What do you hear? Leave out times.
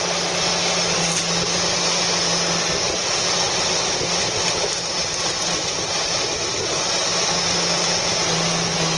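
Ponsse forwarder with a Fiberpac 370 brash baler running: a steady, loud din of diesel engine and hydraulics.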